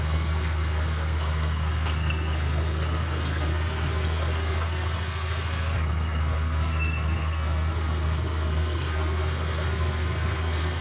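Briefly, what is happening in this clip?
Komatsu D31P bulldozer's diesel engine running steadily under load as the blade pushes dirt, a constant low drone heard close up from the operator's seat.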